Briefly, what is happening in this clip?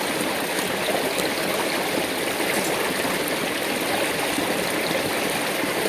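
Small stream running steadily, with a couple of faint ticks.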